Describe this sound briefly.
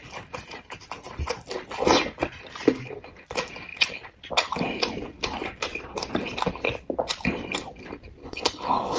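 A person chewing braised pork belly with the mouth open: a steady, irregular run of short, wet smacking and clicking mouth sounds, with some crunching.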